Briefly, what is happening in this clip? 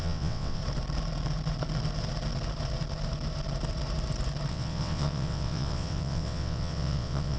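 Harley-Davidson Road King's V-twin engine running steadily at cruising pace, a deep, continuous engine note.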